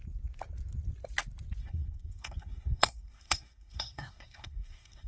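Small hammer striking limestone rocks, several sharp metallic clinks at uneven intervals, over a low steady rumble.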